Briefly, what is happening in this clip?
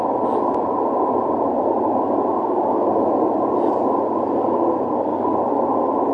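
Diesel engine of a Zhongtong LCK6125G bus with a Cummins engine, running steadily; the exhaust gives a dull, muffled and even sound.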